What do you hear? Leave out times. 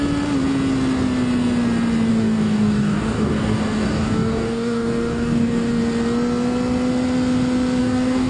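Sport motorcycle engine running at road speed, its pitch rising and falling with the throttle through the bends.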